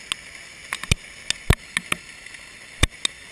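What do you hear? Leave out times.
Radio-controlled truck's motor whining in stretches, cutting out and starting again as it climbs a gravel pile.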